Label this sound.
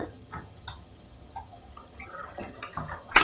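card pack wrapper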